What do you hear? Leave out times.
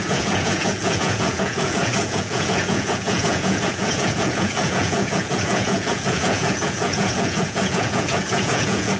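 Heavy railway track-laying machine running steadily, its engine giving a loud, even, rattling drone that does not change.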